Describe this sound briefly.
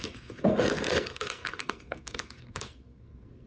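White tissue paper crinkling and rustling as it is handled inside a cardboard mailer box, with many small crackles.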